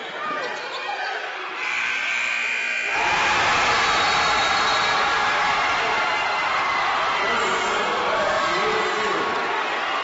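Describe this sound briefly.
Basketball gym sounds: a ball bouncing and shoes squeaking under crowd chatter.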